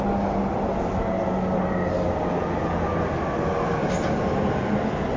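Running sound inside the E231-900 series commuter car MoHa E231-901, which has a Hitachi IGBT VVVF inverter: a steady rumble from the wheels and running gear. Under it are faint motor tones that slowly drift lower in pitch.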